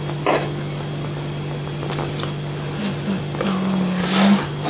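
Table knife spreading thick boiled condensed milk over a wafer cake layer: faint soft scrapes and a single tap about three-quarters of half a second in, over a steady low hum.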